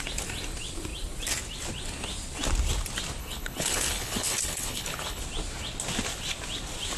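Crackling and rustling of brush and loose stones underfoot as someone scrambles over jagged karst limestone, with a cluster of sharp cracks about three and a half to four and a half seconds in.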